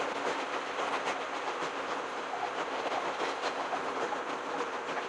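Running noise of an Ohmi Railway 100-series electric train (a former Seibu 101-series set): a steady rumble with wheels clicking over rail joints in rapid succession, sped up six times.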